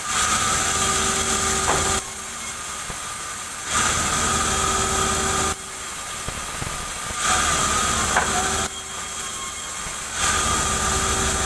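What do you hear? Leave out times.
Band sawmill running, its blade cutting durian wood in repeated passes.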